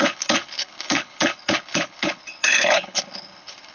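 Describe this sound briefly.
Heavy steel cleaver chopping lemongrass stalks on a wooden board: a quick run of about a dozen sharp knocks.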